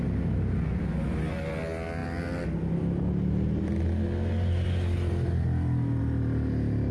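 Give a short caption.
Motorcycle engine running while being ridden, its note rising and falling with the throttle.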